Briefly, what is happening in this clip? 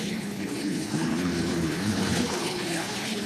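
Honda CRF150RB dirt bike's four-stroke single-cylinder engine revving up and down as it is ridden around a motocross track, its pitch rising and falling continuously through throttle changes and gear shifts.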